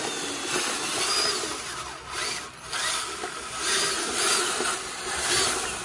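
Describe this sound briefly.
Electric motor and gearbox of a radio-controlled 6×6 Kamaz dump truck model whirring on and off, with scattered sharp clicks and knocks.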